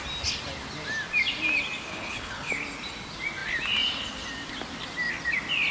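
Songbirds chirping and singing, many short calls and quick whistled glides over a faint steady outdoor hum.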